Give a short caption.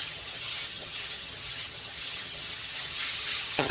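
Shrimp and diced bell peppers sizzling in a frying pan, a steady hiss.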